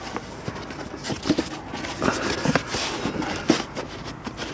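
Scattered light knocks, clicks and rubbing as a hand works over the plastic air-intake housing and engine cover, feeling for whatever still holds the filter box in place.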